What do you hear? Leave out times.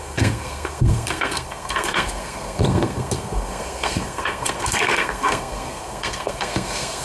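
Plastic K'nex rods and connectors clicking and snapping together as they are handled and fitted, an irregular run of small clicks and taps.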